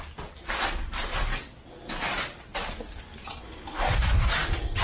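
Close handling noise: a string of rustles, clicks and knocks as gear is picked up and moved about, with a louder low thump about four seconds in.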